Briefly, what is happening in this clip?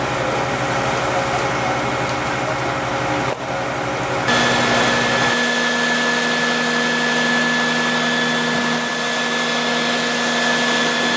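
Fire engine running steadily, with a constant drone and whine, its engine driving the pump that feeds the hoses.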